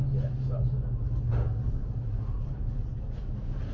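Steady low rumble and drone heard inside the passenger saloon of a Class 707 electric multiple unit as it runs into a station.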